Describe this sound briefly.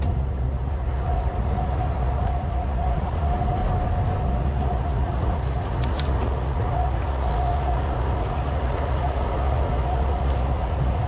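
Bicycle riding along: a steady low rumble, with a thin steady whine and a few light clicks.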